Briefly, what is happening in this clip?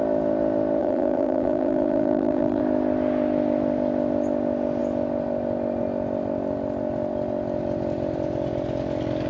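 GCS Model 5 eight-port siren winding down after its test blast: a chord of several tones slowly falling in pitch and fading.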